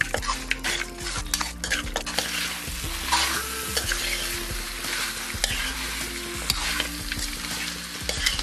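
Mutton pieces frying in ghee in an iron pan, sizzling steadily while a metal spatula stirs them and scrapes and knocks against the pan.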